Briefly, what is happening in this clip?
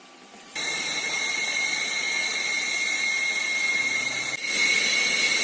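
Sukhoi twin-engine jets running on the ground: a loud steady jet hiss with high turbine whines.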